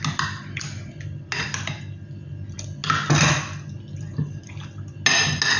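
Metal spoon clinking and scraping irregularly against a ceramic bowl as raw chicken pieces are stirred through a soy sauce and lemon juice marinade, with wet sounds from the coated meat. Longer scrapes come about three seconds in and near the end.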